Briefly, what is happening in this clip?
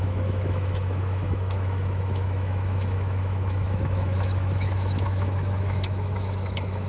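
Heavy diesel construction machinery running steadily with a deep hum.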